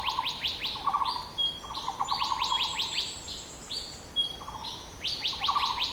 Birds singing, face the woods
Zoom H2n MS+ XY